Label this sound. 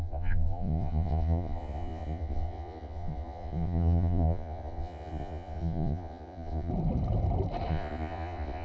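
underwater ambience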